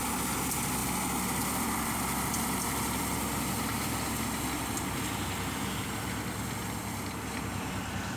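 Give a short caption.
John Deere tractor's diesel engine running steadily as it pulls a Pöttinger rotary grass rake through cut grass.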